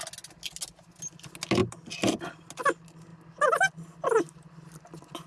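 A dog whining in about three short whimpers that bend up and down, over sharp clicks and clatter of tools being handled on a workbench.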